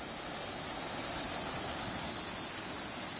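Rough sea surf surging in and breaking over concrete tetrapods on a breakwater: a steady rush of churning water and spray that grows louder about half a second in.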